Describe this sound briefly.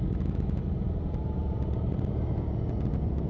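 Motorcycle engine running steadily at low speed as the bike is ridden through slow manoeuvres, heard from a helmet-mounted camera with a low rumble of wind on the microphone.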